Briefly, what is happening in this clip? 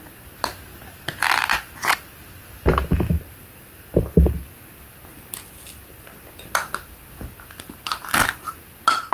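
Toy play-food fruit halves clicking and knocking together as they are handled, with short rasping rips as the hook-and-loop-joined halves are pulled apart.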